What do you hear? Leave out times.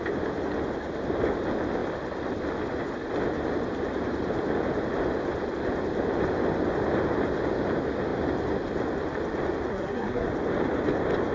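Mountain bike rolling fast over a dirt singletrack: a steady rumble of tyres on dirt and the bike rattling, with a few small knocks over bumps.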